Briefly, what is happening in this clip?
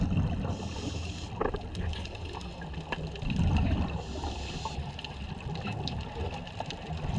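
Scuba divers' exhaled bubbles from their regulators, heard underwater.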